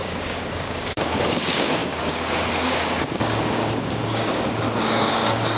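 A small boat's motor running under way, with water rushing past the hull and wind buffeting the microphone. The motor's low hum steps up in pitch about three seconds in.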